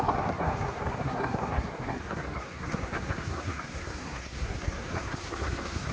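Steady rush of wind buffeting the microphone on a small boat running at speed.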